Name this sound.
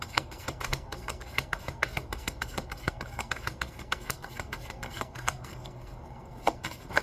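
playing cards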